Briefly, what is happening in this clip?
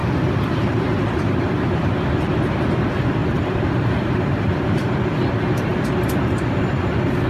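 Steady cabin noise of an Airbus A380 in cruise: the even, low rush of engines and airflow heard inside the passenger cabin.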